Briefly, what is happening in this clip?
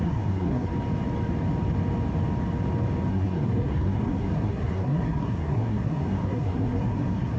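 Steady cabin noise of an airliner descending on approach, heard inside the cabin at a window seat over the wing: an even low rumble of engines and airflow with a faint steady hum above it.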